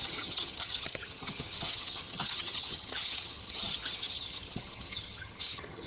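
Footsteps crunching through dry leaf litter and twigs on a forest floor, irregular crackling steps.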